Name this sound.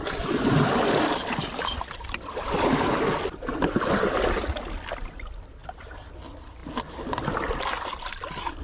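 water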